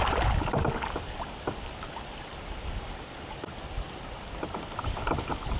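Kayak paddle stroking the water and knocking against the kayak hull, with a sharp knock about half a second in, followed by scattered light taps and a few more knocks near the end.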